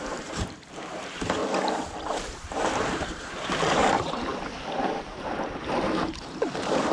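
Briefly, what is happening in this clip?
Kayak paddle strokes dipping and splashing in calm water, with wind buffeting the camera microphone.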